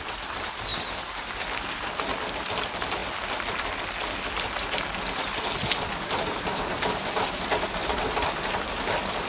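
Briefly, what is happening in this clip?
Steady rain falling, growing heavier: a continuous hiss thick with the ticks of individual drops striking nearby surfaces.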